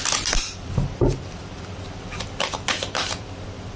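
A deck of tarot cards being shuffled by hand: a quick flurry of card flicks and snaps near the start, a couple more about a second in, and another flurry in the second half as the deck is split into piles.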